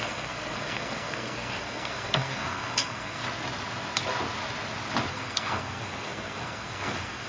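Sliced bottle gourd sizzling in oil in a wok, with a spatula scraping and knocking against the wok several times from about two and a half seconds in as the vegetables are stirred.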